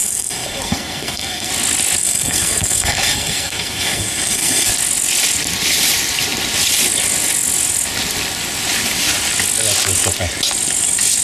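Insects chirring in the grass in short high-pitched patches that come and go, and near the end a metal spoon stirring in an aluminium mug, clinking sharply against its side a few times.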